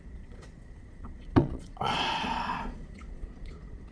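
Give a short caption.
Close-up chewing and crunching of crispy fried chicken, with many small crunches and mouth clicks.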